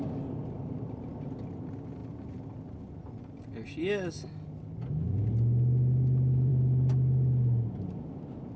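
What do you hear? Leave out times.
Vehicle engine running with a steady low hum, heard from inside the cab.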